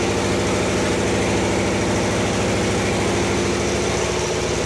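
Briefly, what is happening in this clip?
Reciprocating refrigeration compressor machinery running steadily, a loud even machine sound with a fast, regular pulse.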